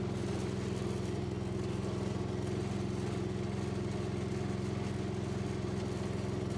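Gravely 8163-B garden tractor's engine running at a steady speed while the tractor is driven across grass.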